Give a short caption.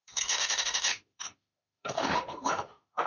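Plastic toy fruit and vegetable halves being pulled apart and pressed back together: crackling rips of their hook-and-loop fasteners, with clicks and taps of plastic on a wooden cutting board.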